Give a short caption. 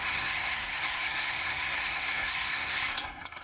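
The electric starter cranks a Westinghouse WGen9500DF generator's 420cc four-stroke OHV engine on a first cold start with automatic choke.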